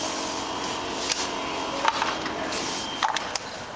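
Ping pong balls rolling through a built model track, with a few sharp clicks as they strike its parts over a steady rolling noise and a faint hum.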